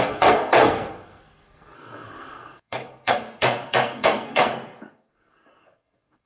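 Hammer blows, each with a short ringing tail: three quick strikes, then after a pause a steady run of six at about three a second.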